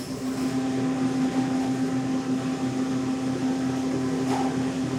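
Steady low machine hum with a strong single tone, from the plant's refrigeration or freezer equipment, and a brief knock near the end.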